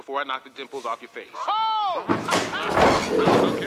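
Voices: short spoken syllables, then one high drawn-out vocal cry that rises and falls in pitch, followed by a louder, noisier stretch in the second half.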